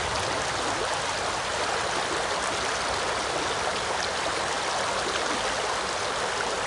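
River water rushing steadily over stones in a shallow riffle.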